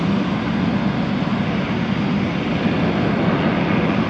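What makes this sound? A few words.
helicopter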